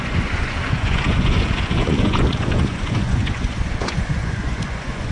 Sound effects > Vehicles
Car 2025-11-02 klo 13.27.56
Sound recording of a car passing by in windy conditions. Recording done next to Hervannan valtaväylä, Hervanta, Finland. Sound recorded with OnePlus 13 phone. Sound was recorded to be used as data for a binary sound classifier (classifying between a tram and a car).
Car, Field-recording, Finland